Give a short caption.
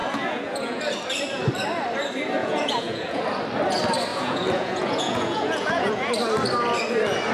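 Basketball being dribbled on a hardwood gym floor during play, with indistinct voices from players and spectators echoing in the hall.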